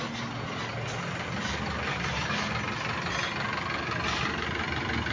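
Diesel engine of a Mercedes-Benz minibus, running steadily as the bus pulls up and stops close by.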